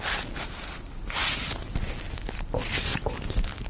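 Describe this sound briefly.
White rubber gloves rubbed and crinkled together close to the microphone. The sound comes in irregular bursts of rustling with sharp clicks and snaps.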